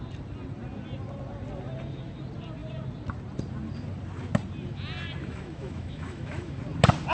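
Volleyball being struck by hand during a rally: a couple of light smacks, then a loud sharp hit about six and a half seconds in, followed straight away by players shouting, over a murmur of voices from the sideline.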